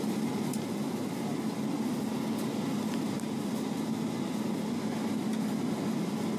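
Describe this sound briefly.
Steady cabin rumble of a jet airliner on the ground.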